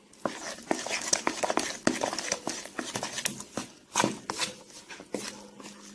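Hand mixing wet flour, yeast water and yogurt in a bowl at the start of kneading bread dough: a quiet, irregular run of small wet clicks and scrapes, starting about half a second in.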